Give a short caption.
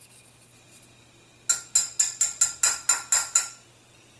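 Small brass-and-nylon-faced gunsmith's mallet tapping a pin punch against the steel receiver of an H&R Topper M48 shotgun, seating a pin.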